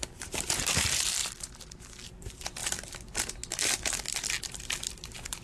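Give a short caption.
Crinkling of shiny plastic trading-card pack wrappers as they are handled and opened by hand. The crinkling comes in irregular bursts with a few quieter stretches.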